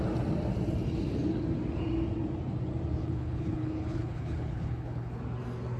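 Gas pump dispensing fuel into a motorcycle's tank: a steady hum with rushing flow, which changes about four to five seconds in to a lower steady hum.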